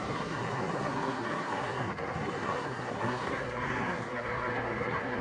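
Electric dirt bike riding steadily on pavement: the motor and drivetrain whine, with tyre noise and wind on the microphone.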